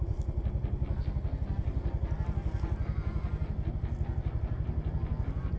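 Small motorcycle engine running steadily with a quick, even pulsing beat.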